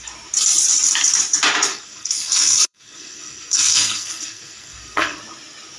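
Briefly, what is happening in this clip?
Aluminium pressure cooker on a gas flame venting steam from its weight valve in loud, irregular hissing spurts, sputtering as frothy liquid from the food is forced out around the vent.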